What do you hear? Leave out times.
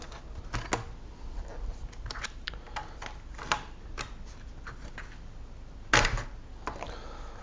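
Snap clips of an HP ProBook 455R G6 laptop's bottom cover clicking loose one after another as a plastic opening card is worked along the seam.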